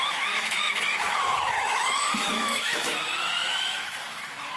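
Radio-controlled UTV's motor whining, the pitch dipping and then rising as the truck speeds away, fading near the end.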